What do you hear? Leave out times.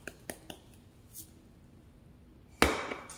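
Seasoning shaker can shaken over a glass baking dish.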